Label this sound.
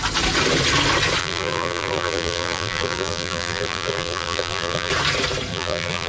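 pouring liquid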